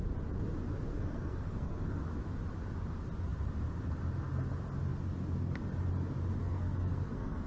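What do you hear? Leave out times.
Low, steady engine drone from distant motor traffic over outdoor background noise.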